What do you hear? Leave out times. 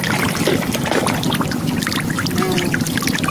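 Many catfish thrashing in shallow muddy water, a dense patter of wet slaps and splashes.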